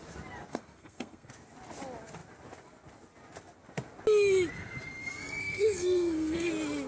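A sharp knock about halfway through, followed by a child's long, wordless, wavering vocal sound, a drawn-out wail or moan that slides down in pitch and carries on. Before the knock there are only soft clicks and faint distant voices.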